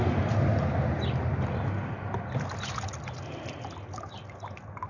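Water sloshing and splashing in a plastic tub as a red amethyst cluster is swished through it to rinse it. The sloshing is strongest at first and eases off, leaving scattered drips and trickles.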